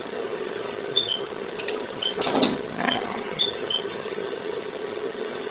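Metal surgical instruments clicking and clinking several times about one and a half to two and a half seconds in, over a steady low hum, with short high beeps here and there.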